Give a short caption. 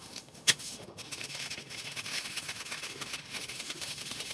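Scissors cutting through large sheets of paper.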